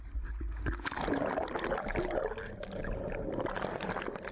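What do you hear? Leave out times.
Seawater churning and gurgling, heard muffled through a submerged camera.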